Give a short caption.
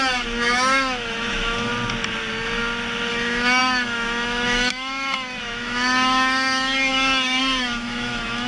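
Snowmobile engine revving up and down over and over as the rider works the throttle.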